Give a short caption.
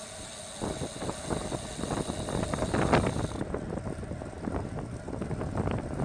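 Road bicycle riding in a bunch, heard through a bike-mounted camera's microphone.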